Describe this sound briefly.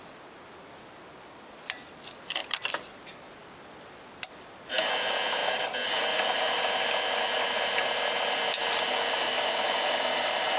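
A few light clicks.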